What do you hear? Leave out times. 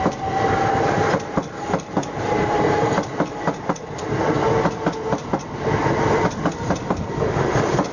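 Electric multiple-unit trains passing at close range over points: wheels clattering over rail joints and crossings, with an electric traction motor whine rising steadily in pitch as one train accelerates.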